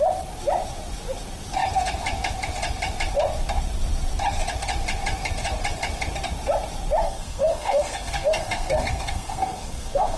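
Yamaha Vega Force FI's electric starter cranking the engine in repeated presses of two or three seconds, with short quick taps in between, and the engine never catching. The fault behind the no-start was a dirty fuel pump.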